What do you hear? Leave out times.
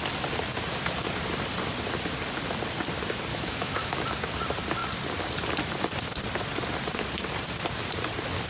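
Steady heavy rain falling on grass, puddles and pavement, with many sharp ticks of drops striking close by.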